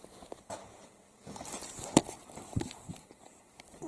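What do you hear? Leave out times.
Scattered footsteps and knocks as a person moves about among tools and clutter.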